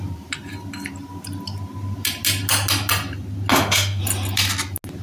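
Steel spoon clinking and scraping faintly against a steel bowl and tea strainer as soaked tamarind pulp is spooned in to be strained: a few scattered light clinks over a steady low hum.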